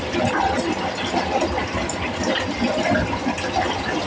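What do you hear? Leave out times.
Water splashing and dripping as hands swish and lift kangkong (water spinach) in a plastic basin of water.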